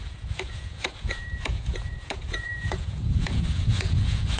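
Small stainless-steel camping hatchet making quick, light chopping strokes into a stick of ash on a stump block: sharp knocks, about three a second. A low rumble comes in about three seconds in.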